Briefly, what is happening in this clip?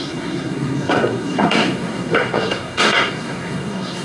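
Loose wooden slats clacking against each other and against the wooden tray frame as they are handled and set into place.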